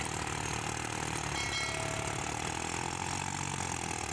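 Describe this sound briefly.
New Holland 3630 tractors' three-cylinder diesel engines running steadily under load as they pull land-levelling blades through loose soil.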